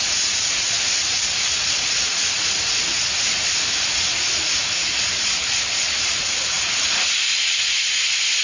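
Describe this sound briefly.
Pressure cooker on a gas stove hissing steadily as steam escapes past its weight valve while the chicken curry cooks under pressure.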